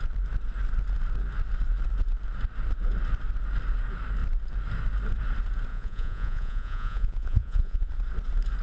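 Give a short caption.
Downhill mountain bike descending a rough dirt trail: steady wind rumble on the microphone, with the bike rattling and knocking over roots and rocks.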